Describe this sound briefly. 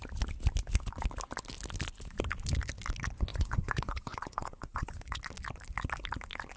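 Close-miked ASMR mouth sounds and fast hand movements: a rapid, irregular run of wet mouth clicks and smacks with rustling, and low thumps as the hands sweep past the microphone.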